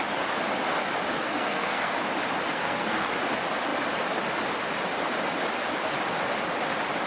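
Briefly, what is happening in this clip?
Mountain stream rushing and splashing over rocks in a shallow rapid: a steady, even water noise.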